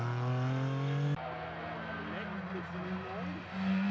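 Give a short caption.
Rally cars' engines revving hard on a stage, the pitch climbing and dropping through gear changes.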